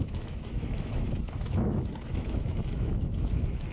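Wind buffeting the microphone of a mountain bike's handlebar camera as the bike runs fast down a dirt trail. Under it, a steady rumble from the tyres on the dirt, with scattered small knocks and rattles from the bike.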